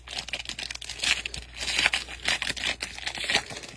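Foil wrapper of a football trading-card pack being torn open and crinkled in the hands: a dense, irregular run of crackling.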